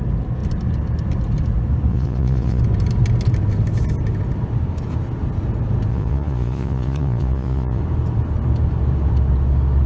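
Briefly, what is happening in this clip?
A car driving on a paved road, heard from inside the cabin: a steady low rumble of engine and road noise.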